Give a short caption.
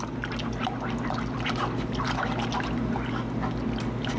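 Wire whisk clicking and scraping against a metal saucepan as a milk-and-flour slurry is stirred into hot broth to make gravy.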